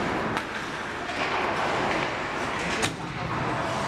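Ice hockey game sounds at a rink: a steady wash of skating and arena noise, broken by two sharp clacks, about half a second in and about three seconds in.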